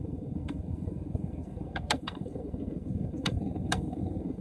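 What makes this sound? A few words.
A/C switch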